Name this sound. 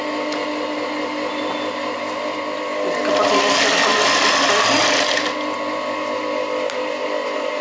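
sewing machine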